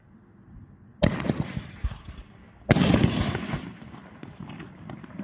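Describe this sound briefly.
Winda Fireworks P8047 Black Site Armaments firing.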